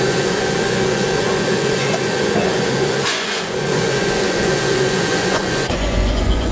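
Loud, steady machinery noise with a hiss and a few held tones. About five and a half seconds in it changes abruptly to a low rumble.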